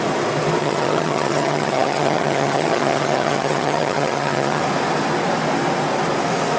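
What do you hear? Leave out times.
Workshop machinery running steadily, a continuous even drone with a steady hum, with a few faint ticks.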